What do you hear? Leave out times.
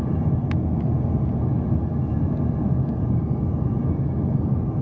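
Steady cabin noise inside an Embraer 145 regional jet on approach with flaps extended: a low rumble of airflow and the rear-mounted Rolls-Royce AE3007 turbofans, with faint steady high tones above it.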